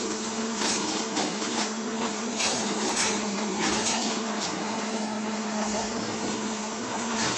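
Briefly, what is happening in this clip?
Hydraulic excavator's orange-peel grapple crushing and tearing scrap sheet metal.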